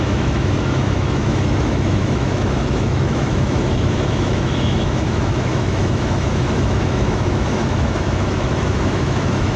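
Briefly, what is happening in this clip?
Steady road noise inside a car's cabin while cruising at motorway speed: tyre roar and engine hum, heaviest in the low end and unchanging throughout.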